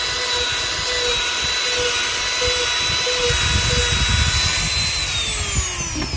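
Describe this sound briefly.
Handheld rotary tool running with a steady high-pitched whine as it carves a foam sheet.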